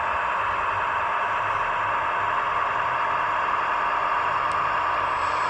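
Roco H0-scale model of a DB class 628.4 diesel railcar running past on the track: a steady rushing, rattling running noise with no change in level, and a faint tick about four and a half seconds in.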